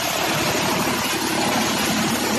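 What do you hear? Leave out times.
Tractor engine running steadily, driving a PTO chaff cutter-shredder, a continuous even machine drone with a faint steady hum.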